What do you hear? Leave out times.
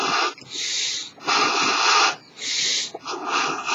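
A large elephant-shaped figure balloon being blown up by mouth.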